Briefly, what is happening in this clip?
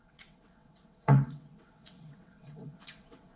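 Close-miked eating sounds.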